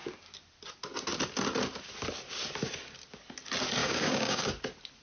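An Amazon shipping package being torn open by hand: irregular tearing and crinkling in two main spells, about a second in and again around three and a half seconds in.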